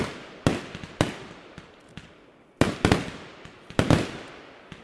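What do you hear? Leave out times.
Aerial fireworks of a closing display.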